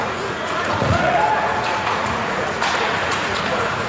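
Ice hockey rink during play: skates scraping the ice and sticks knocking on the puck, with voices calling out. A sharp knock comes near three seconds in.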